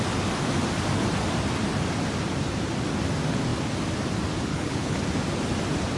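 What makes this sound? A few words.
stream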